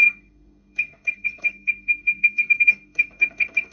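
Spektrum DX6 radio transmitter beeping with each click of the steering trim, short high beeps about five a second. There is a longer beep at the start, then a pause of about half a second before the rapid clicking resumes. The trim is being stepped to bring the steering servo and front wheels straight.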